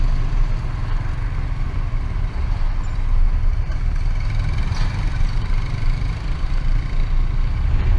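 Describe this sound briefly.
Steady low rumble of a vehicle under way, mixed with wind noise.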